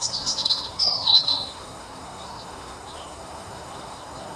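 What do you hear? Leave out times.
Small songbirds singing over a steady background hiss.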